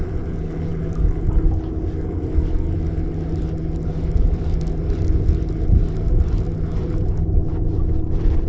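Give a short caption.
Steady low rumble with a faint hum over open water.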